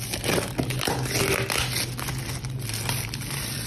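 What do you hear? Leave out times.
Plastic shrink wrap being slit with a box cutter and peeled off a phone box, crinkling and tearing in irregular crackles.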